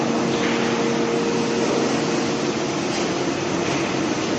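Potato chip frying line machinery running: a steady mechanical hum with a constant low drone under an even hiss.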